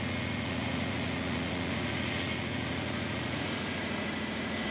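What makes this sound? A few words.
truck engine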